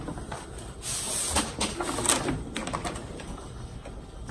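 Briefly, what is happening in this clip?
Paper rustling and crinkling as the protective release sheet is peeled back from the sticky surface of a diamond painting canvas.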